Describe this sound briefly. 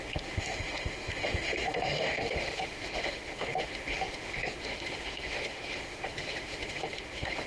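Water rushing and splashing along a racing canoe's hull as it is paddled at speed, with irregular splashes from the paddle strokes.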